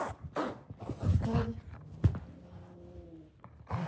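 Fabric rustling and handling noise as a kitten is moved from a person's arms onto a sofa, in several scuffling bursts, with one sharp click a little past halfway.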